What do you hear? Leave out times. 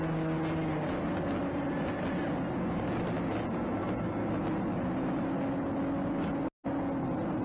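Car engine and road noise inside the cabin, played back at double speed so the engine hum is pitched up.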